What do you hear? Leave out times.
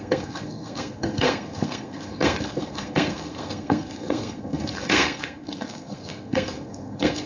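Minced meat for kefta meatballs being mixed by hand in a glass bowl.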